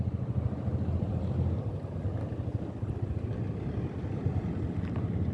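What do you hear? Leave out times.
Steady low rumble of a vehicle driving along the road, with wind noise over it.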